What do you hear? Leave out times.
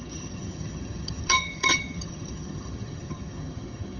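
Ceramic dishes clinking.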